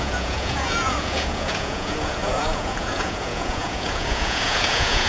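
Outdoor street ambience with faint chatter of passers-by over a steady rush of wind and background noise.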